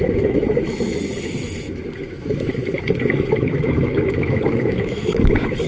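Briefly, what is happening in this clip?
Scuba diver breathing through a regulator underwater.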